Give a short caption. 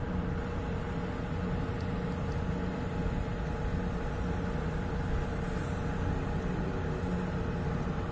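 Steady hum of a Mexico City Tren Ligero light rail car, with a few fixed tones from its electrical equipment over a low rumble.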